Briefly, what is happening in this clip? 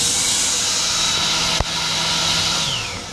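M7 railcar toilet flushing.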